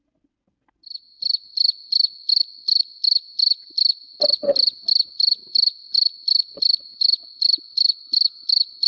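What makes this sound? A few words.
cricket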